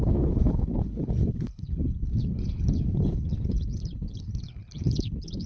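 Wind buffeting the microphone in a loud, uneven low rumble. From about one and a half seconds in, a bird calls over it in quick, repeated high chirps.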